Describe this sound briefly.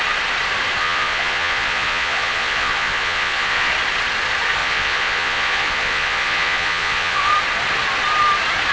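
Steady, even outdoor background noise, a hiss-like wash with no distinct sounds standing out.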